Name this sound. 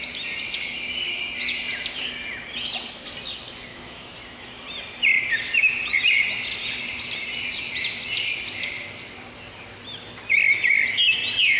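birds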